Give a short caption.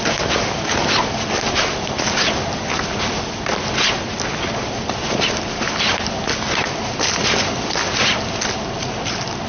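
Footsteps on a forest path covered in dry fallen leaves: irregular crunches and rustles at a walking pace.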